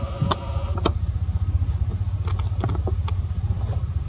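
A handful of light, sharp clicks and taps, irregularly spaced, over a steady low hum. A brief steady pitched tone sounds during the first second.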